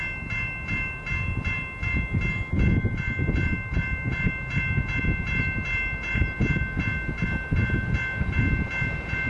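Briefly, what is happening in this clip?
Level crossing warning bells ringing continuously in a steady, even rhythm.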